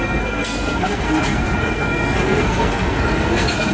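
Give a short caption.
Freight cars rolling steadily through a road crossing, wheels clattering over the rail joints, with the crossing signal bells ringing faintly behind.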